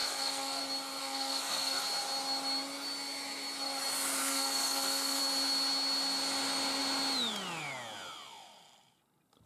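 1960s Dateline DLMD hairdryer running steadily: a motor hum and a high whine over the rush of air. About seven seconds in it is switched off and the motor winds down, its pitch falling away over about a second and a half.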